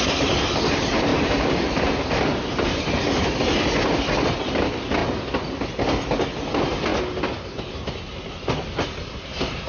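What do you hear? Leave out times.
NSW 38 class steam locomotive 3801 and its carriages passing close by: steam hiss and wheels clicking over the rail joints.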